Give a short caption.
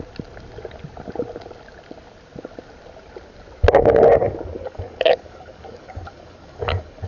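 Muffled underwater sound from a submerged camera: loud bursts of bubbling and rushing water.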